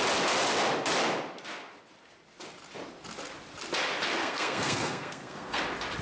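Rifle gunfire inside a cinder-block building: a loud dense run of shots that stops about a second in, then scattered single shots and knocks.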